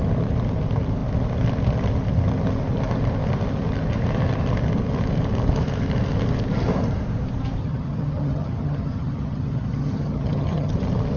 auf einem Parkweg des Campus' der Donau-Universität Krems, vor der ersten Vorlesung.